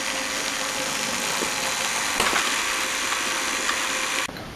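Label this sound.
toy car motor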